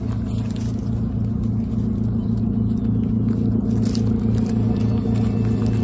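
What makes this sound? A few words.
hum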